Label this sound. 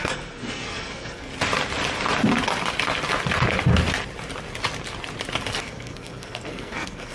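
paper bag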